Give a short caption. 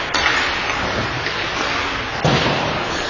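Ice hockey play in an indoor rink: a steady noise of skates on the ice and hall ambience, with two sharp knocks.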